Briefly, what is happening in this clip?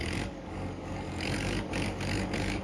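Diesel tractor engine running while pulling a trolley loaded with sugarcane.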